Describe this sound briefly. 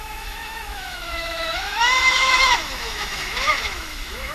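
Electric RC race boat's Neu 2230 brushless motor whining.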